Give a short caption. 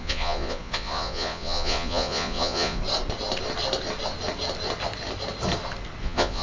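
A spatula scraping around a cast-iron kadai in repeated irregular strokes as it stirs bubbling jaggery syrup, with a steady hiss from the boiling syrup underneath. The syrup is being boiled down until it thickens for peanut candy.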